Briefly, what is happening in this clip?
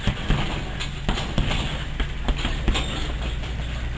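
Gloved punches thudding into a hanging heavy bag in quick, irregular flurries, over a steady low hum.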